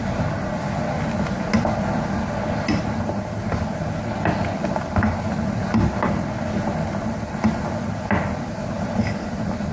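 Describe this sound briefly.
A wooden spoon knocking and scraping against the side of an enamel pot while stirring boiling black beans: about a dozen sharp, irregular clicks.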